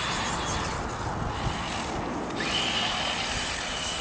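Turnigy XK4074-2000KV brushless motor of a 1/8-scale XTM Rail RC buggy driving on sand, rising into a steady high whine for about a second and a half past the middle. Wind buffets the microphone throughout, with a brief thump near the end.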